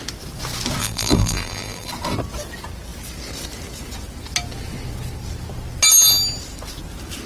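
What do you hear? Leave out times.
Metal brake parts being handled: scattered light clicks and knocks.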